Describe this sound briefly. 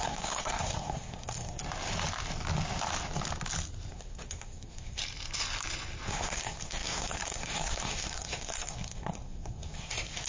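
Gym chalk blocks with a cornstarch crust crushed and crumbled in a bare hand: dense crunching and crackling of breaking chalk and grinding crumbs, coming in runs with a few short pauses.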